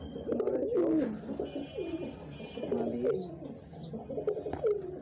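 Domestic high-flyer pigeons cooing, several low, gliding coos overlapping without a break.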